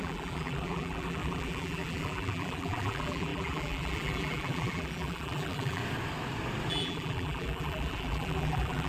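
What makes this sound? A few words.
traffic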